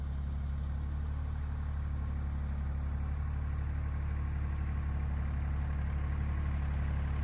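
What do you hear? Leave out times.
Yanmar YM1802 compact tractor's diesel engine running steadily while pulling a single-furrow plough through the soil.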